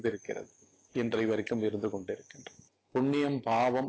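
A man speaking Tamil in short phrases with brief pauses. Under the speech, a faint, steady high-pitched tone runs for about two seconds, stopping near the end.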